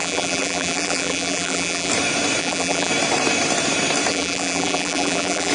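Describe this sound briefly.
Electric hand mixer running steadily at a constant speed, its beaters whipping a thick chocolate buttercream in a glass bowl, with a steady motor hum and a few light ticks.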